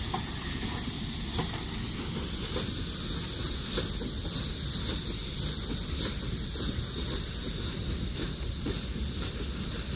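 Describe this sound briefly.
PKP class Ol49 steam locomotive and its passenger coaches rolling past: a steady low rumble with frequent clicks of the wheels over the rail joints.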